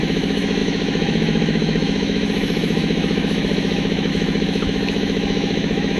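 A small engine running steadily at an even idle, with a fast regular chug.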